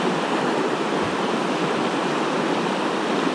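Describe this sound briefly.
Steady rush of a shallow mountain river flowing over rocky riffles.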